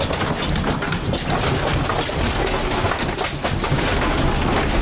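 Room contents rattling and clattering during earthquake shaking: a dense run of sharp knocks and clicks from furniture, shelves and loose objects over a continuous low rumble.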